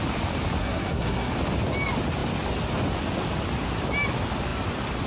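Steady rush of water at a dam's crest gate, blending with reservoir waves against the masonry pier. Two brief high chirps sound about one and a half and three and a half seconds in.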